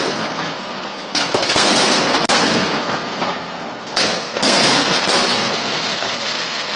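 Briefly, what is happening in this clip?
Aerial fireworks bursting overhead.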